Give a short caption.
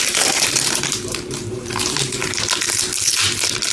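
Foil-lined hockey card pack wrappers being crinkled and torn open by hand, crackling in bursts with short pauses between packs.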